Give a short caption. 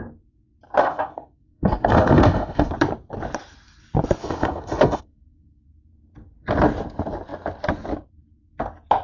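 Takeout packaging being handled: a paper bag and a cardboard food box rustle and scrape in irregular bursts, with scattered thunks as things are set down on the counter.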